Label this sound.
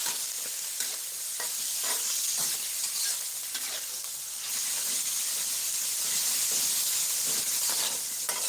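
frying food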